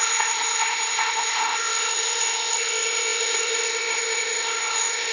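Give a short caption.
High-speed rotary tool with a small grinding stone running steadily, a continuous whine, as it grinds the weld built up on the jaws of lineman's pliers to restore their cutting edges. A rougher grinding layer comes and goes under the whine as the stone bears on the metal.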